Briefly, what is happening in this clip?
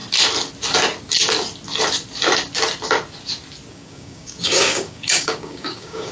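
A person chewing a mouthful of crunchy cereal in milk.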